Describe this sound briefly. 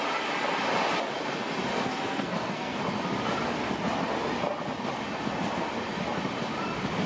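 Express train's passenger coaches rolling past close by: a steady, loud rumble of wheels running over the rails.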